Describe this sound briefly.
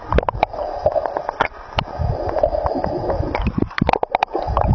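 Seawater around a camera being dipped in and out of the sea: muffled underwater gurgling and sloshing, broken by many sharp splashes and knocks as it goes under and breaks the surface.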